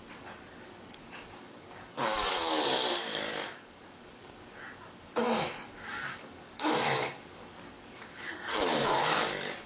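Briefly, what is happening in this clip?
Young children making wordless vocal noises in six short bursts.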